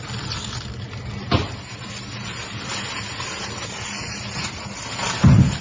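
Water trickling from a glass measuring jug into a plastic bag of pork belly, then plastic bag rustling as it is twisted and knotted, with a short knock about a second in and a louder thump near the end.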